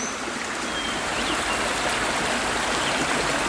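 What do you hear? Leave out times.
A stream running steadily, a continuous rush of flowing water.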